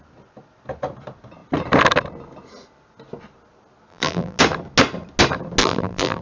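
A hammer tapping on a steel car pedal assembly: six sharp strikes in a row, about two and a half a second, after a clatter of the metal parts being handled.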